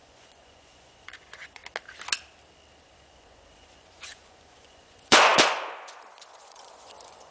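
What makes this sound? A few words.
handgun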